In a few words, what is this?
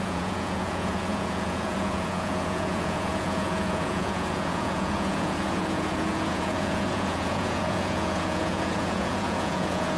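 diesel engine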